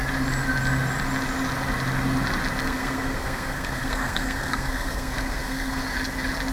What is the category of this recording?
Soundscapes > Nature